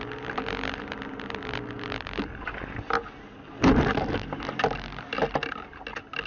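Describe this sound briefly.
A car driving on a wet, slushy road, heard from inside the cabin.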